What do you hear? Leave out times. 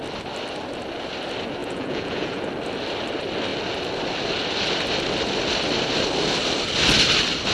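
Wind buffeting the microphone of a body-worn camera during a fast run down a snowy slope, with the scrape of the rider sliding over snow, rising and falling in waves.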